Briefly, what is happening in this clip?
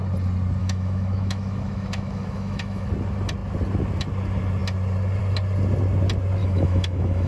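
Heavy diesel construction machinery running steadily with a deep hum.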